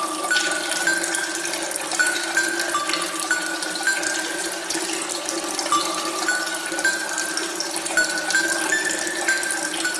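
Water running or flowing in a steady hiss, with a slow series of short, held high notes stepping up and down over it.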